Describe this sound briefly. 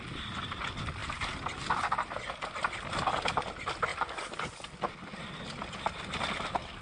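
Downhill mountain bike running fast over a dry dirt trail: wind rushing over the camera microphone, tyres on loose dirt, and frequent short knocks and rattles from the bike over rough ground.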